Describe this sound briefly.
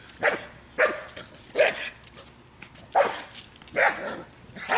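Black Labrador mix barking over and over while lunging on a leash, the leash-reactive barking of an anxious dog at nearby people.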